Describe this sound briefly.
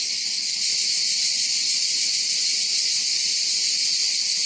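A steady, high-pitched chorus of chirring insects, a continuous shimmer with a fast pulse to it.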